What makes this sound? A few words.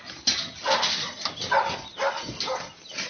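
dog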